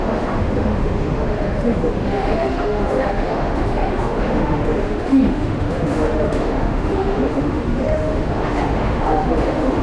Calle Lunik #105 · 1er piso Consultorio No. 108 Torre II en Médica Campestre, Futurama Monterrey, León, Gto., Mexico - En la entrada del Hospital Médica Campestre.
At the entrance of the Hospital Medica Campestre.
I made this recording on september 3rd, 2022, at 12:13 p.m.
I used a Tascam DR-05X with its built-in microphones and a Tascam WS-11 windshield.
Original Recording:
Type: Stereo
Esta grabación la hice el 3 de septiembre 2022 a las 12:13 horas.